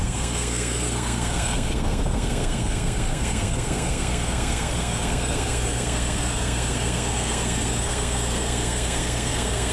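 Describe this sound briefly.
Diesel generator running steadily under full load, about 30 kW, with the Trane package unit's blower pushing heated air out of the supply duct in a steady rush.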